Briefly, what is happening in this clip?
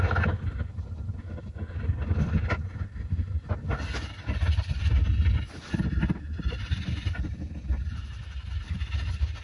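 Rubbing strokes along a beeswaxed wooden axe handle during burnishing, pressing the wax into the grain and knocking down rough spots.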